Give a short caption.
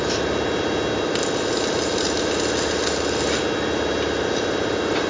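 Electric arc welding on a steel frame: the arc crackles and hisses in two short runs.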